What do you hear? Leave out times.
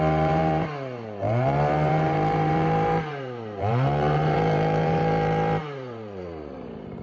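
Mitsubishi TL231 23cc two-stroke brush cutter engine starts at once and idles.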